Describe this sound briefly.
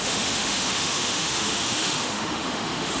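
Automatic rollover car wash running: the rotating brush and water spray make a steady rushing noise.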